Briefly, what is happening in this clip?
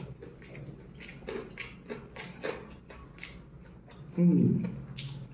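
Close-up chewing of a crispy fried chicken drumstick: many small crunching clicks of the coating between the teeth.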